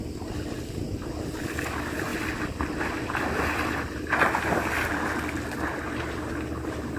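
Water splashing and sloshing as a person wades into a flowing river, louder around four seconds in, over a low rumble of wind on the microphone.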